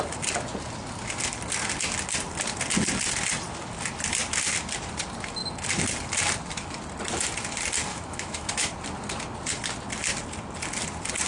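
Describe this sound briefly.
3x3x3 Rubik's cube being turned rapidly by hand during a timed speedsolve.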